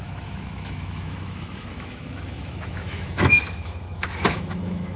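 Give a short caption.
Steady hum of an idling engine.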